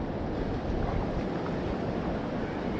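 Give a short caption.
Ocean surf washing onto the beach, with wind buffeting the microphone.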